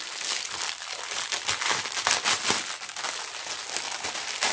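Clear plastic packaging around strips of bagged diamond painting drills crinkling and crackling steadily as it is handled and pulled about. The sound dies down just before the end.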